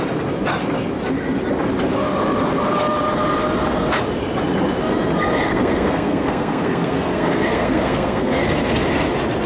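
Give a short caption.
Freight train of covered hoppers and diesel locomotives rolling past close by, a steady rumble with wheels clicking over the rail joints.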